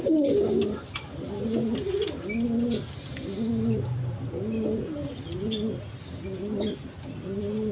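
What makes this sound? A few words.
pigeon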